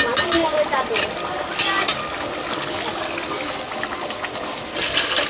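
Metal ladle clinking and scraping against a metal cooking pot as mutton curry is stirred, in clusters of sharp clicks, with a steady hiss of the curry sizzling and bubbling between them.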